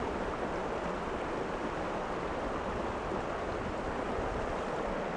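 Shallow mountain stream running over rocks: a steady, unbroken sound of running water.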